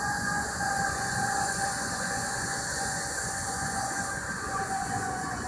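Crane's engine and hoist running steadily while lowering a suspended load, a low mechanical drone with a steady high whine.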